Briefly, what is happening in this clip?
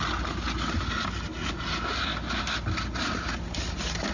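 Foam insole being pushed and worked down into an Air Jordan 1 high-top sneaker: irregular scraping and rubbing against the shoe's lining, with a few short knocks.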